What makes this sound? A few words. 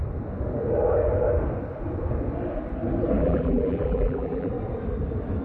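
jet aircraft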